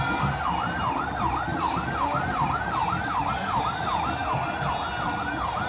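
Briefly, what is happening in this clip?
Siren in a fast yelp.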